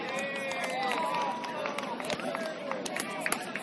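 Voices of soccer players and people on the sideline calling out across the field, too far off to make out. In the second half there are a few sharp knocks.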